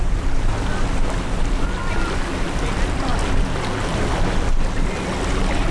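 Wind buffeting the microphone: an uneven low rumble over a steady rush of open-air and water noise.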